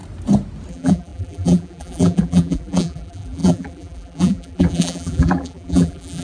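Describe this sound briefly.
Hands pressing and poking blue slime packed with foam beads, giving short crunchy crackles and squishes.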